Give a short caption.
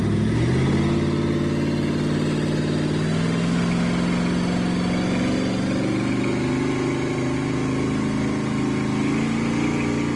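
Freshly rebuilt Crusader 454 big-block V8 marine engine running with water spraying from its wet exhaust.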